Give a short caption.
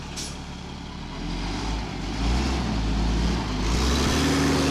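GMC Heil Rapid Rail side-loader garbage truck's diesel engine idling, with scattered knocks and short hisses of air.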